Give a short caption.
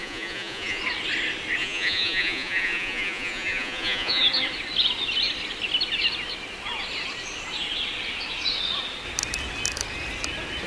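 Many birds singing and calling at once in the forest: a dense chorus of quick chirps and trills.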